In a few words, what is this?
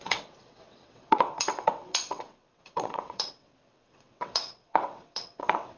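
dishes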